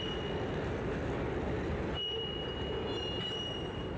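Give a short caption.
Flatcars of a rail train, loaded with strings of welded rail, rolling past with a steady rumble and rattle.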